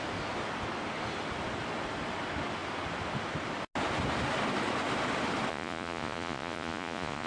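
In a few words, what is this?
river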